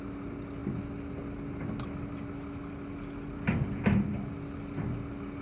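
Diesel engine of heavy earthmoving machinery running at a steady speed, with two loud sharp knocks close together about three and a half seconds in.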